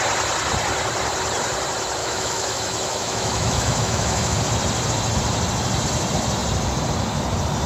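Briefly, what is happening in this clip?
Steady outdoor ambience: a continuous high insect buzz over a low rumble.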